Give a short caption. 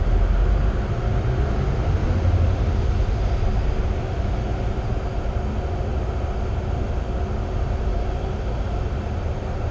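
Diesel engine of a stationary double-decker city bus idling, heard from inside the upper deck: a steady low rumble with a faint steady hum.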